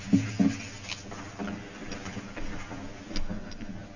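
Sheets of paper being handled and shuffled at a lectern, with a couple of soft knocks early on and a few light ticks.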